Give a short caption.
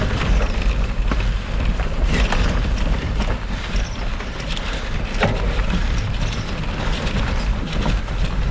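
Mountain bikes riding a rocky dirt trail, heard through an action-camera microphone on a following bike: a steady deep rumble of wind buffeting the microphone, tyres rolling over gravel and rock, and frequent sharp clicks and rattles as the bike hits stones.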